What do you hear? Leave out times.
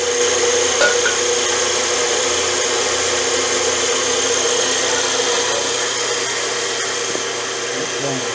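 Electric coffee grinder running steadily as it grinds roasted coffee beans.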